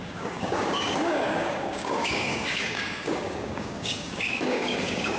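Tennis ball struck by rackets in a doubles rally on a hard court: a serve near the start, then several sharp hits back and forth, with players' shoes scuffing on the court.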